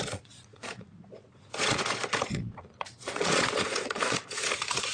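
Paper takeaway packaging rustling and crinkling as it is handled, with a few light clicks first and then about three and a half seconds of dense rustling.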